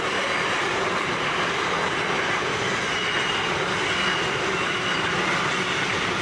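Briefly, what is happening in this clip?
Container and trailer flat wagons of a long freight train rolling steadily past at speed: a continuous rumble and rattle of wheels on rail, with a faint high wheel squeal now and then.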